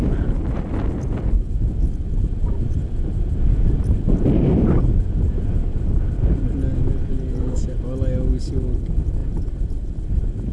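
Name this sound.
wind noise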